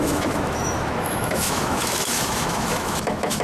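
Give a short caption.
Diesel running from a fuel-pump nozzle into the small tank of a portable diesel heater, a steady rush.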